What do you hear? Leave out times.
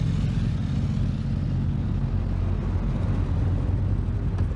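Motorcycle engine running while the bike is ridden.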